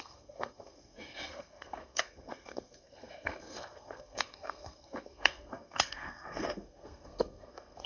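Close-up chewing and mouth sounds of a person eating rice and curry by hand, with irregular sharp wet smacks and clicks, several a second.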